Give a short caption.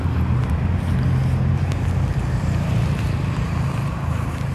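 Road traffic from a nearby street: a steady low rumble that swells as vehicles pass.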